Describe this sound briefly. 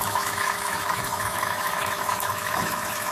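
A thin stream of running water pouring steadily into a plastic bird-bath basin.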